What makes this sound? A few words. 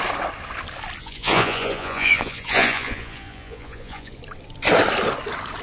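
water splash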